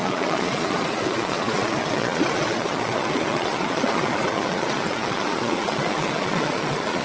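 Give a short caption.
A creek running high and muddy, rushing over rocks in rapids.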